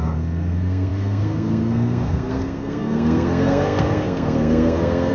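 BMW X3 30e plug-in hybrid's 2.0-litre turbo four-cylinder accelerating in sport mode: the engine note climbs, drops sharply about four seconds in at an upshift, then climbs again. Under it runs a light fluttering rattle that the owner hears as a screw vibrating.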